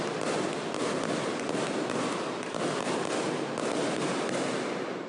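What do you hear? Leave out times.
A 216-shot fan-fire consumer fireworks compound cake (the Signature Show) firing volley after volley of shots in rapid succession, with a crackling barrage.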